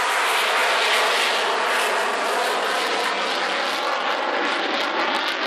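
Avro Vulcan's four Rolls-Royce Olympus turbojets running, a loud, steady jet noise.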